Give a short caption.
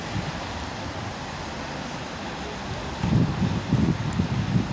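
Steady outdoor noise of wind on the microphone and road traffic.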